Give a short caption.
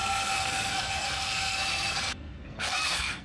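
Electric motors and gearboxes of a Huina RC excavator whining steadily as the arm, bucket and tracks move, with a gritty gear rattle. The whine stops and starts abruptly several times.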